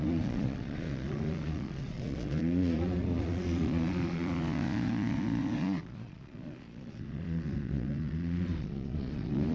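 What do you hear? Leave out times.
Dirt bike engines revving hard and unevenly as the bikes churn through deep mud, the pitch climbing and falling with the throttle.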